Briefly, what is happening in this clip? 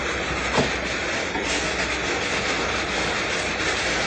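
Electrically driven wire straightener running, steel wire drawn off a coil through its feed and straightening rollers: a steady mechanical noise that grows slightly louder, with scattered light clicks.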